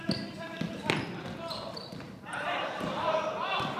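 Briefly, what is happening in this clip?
Basketball bouncing on a hardwood gym floor during play, with repeated short knocks, and players' shouts echoing in a large hall.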